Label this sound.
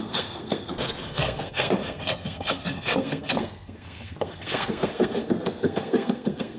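woodworking tools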